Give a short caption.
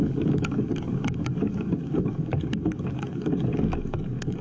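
Hailstorm pouring down: a dense, steady rumble of rain and hail, with many sharp ticks of hailstones striking close to the camera.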